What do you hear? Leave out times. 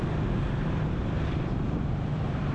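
Motorcycle engine running steadily while riding, under a constant rush of road noise.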